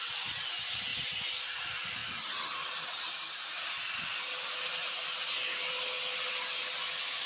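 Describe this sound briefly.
Angle grinder with an 80-grit flap disc running steadily, its motor whining at one pitch over a gritty hiss as the disc is lightly worked over fiberglass body filler.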